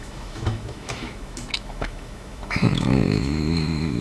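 A few faint mouth clicks, then about two-thirds of the way in a man's low, drawn-out hesitation hum through a closed mouth, its pitch wavering slightly, quieter than his speech.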